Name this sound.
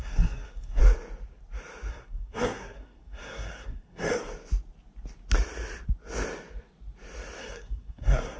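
breathing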